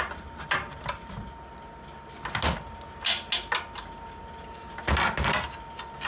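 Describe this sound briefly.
Metal wrench clicking and rattling in short, irregular runs as it is worked back and forth on the lower banjo nut of a mini lathe's change-gear train, loosening it.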